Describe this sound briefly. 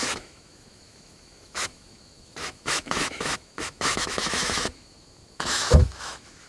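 A pressure-treated wooden fence post being set down into a post hole dug in clay: irregular scraping and rubbing as the post is worked in against the hole.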